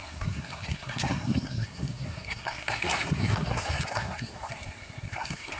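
Hooked fish thrashing at the water's surface, a run of irregular splashes, thickest from about a half to three and a half seconds in, over a low rumble of wind on the microphone.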